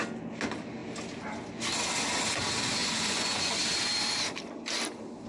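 Cordless drill spinning a rotary dryer-vent cleaning brush on a flexible rod, a steady whine with a rushing hiss; it starts about one and a half seconds in, runs for under three seconds, stops, and gives one short burst just after. A few light clicks come before it.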